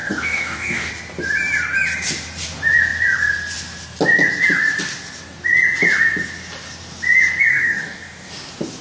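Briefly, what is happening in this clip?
High whistled notes.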